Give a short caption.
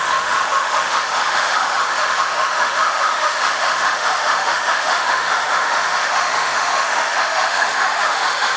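Model railway trains running on the layout's track: the steady whir of the locomotives' electric motors and wheels rolling on the rails.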